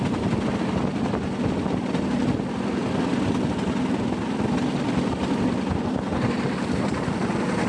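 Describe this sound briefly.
Bamboo train (norry) running along the rails: its small engine runs steadily under the rattle and clatter of the wheels on the track.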